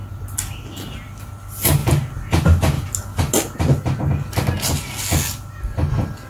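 Close-up eating sounds: fingers picking apart seafood, with many small clicks and crackles, mouth smacking and chewing, and low knocks against the table or plate.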